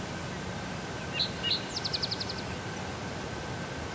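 A songbird calling faintly over near-silent outdoor quiet: two short high notes about one and a half seconds in, then a quick trill of about seven notes.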